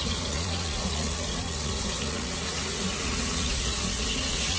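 Masala-coated seer fish (vanjaram) steaks sizzling in hot oil on a nonstick tawa: a steady frying hiss.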